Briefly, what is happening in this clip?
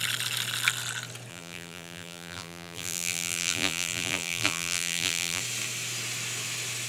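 Diet Pepsi poured from a can over a glass of ice.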